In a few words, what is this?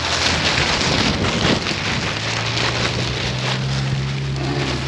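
plastic bag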